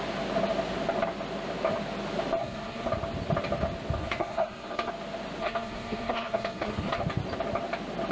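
Coal forge fire under a strong air blast, crackling and spitting sparks, with a steady hum underneath; it starts suddenly just after the beginning.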